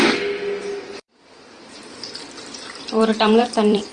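Water poured into a metal pressure cooker, loud at first with a steady ringing tone, then cut off abruptly about a second in, after which a quieter pour continues. A voice speaks briefly near the end.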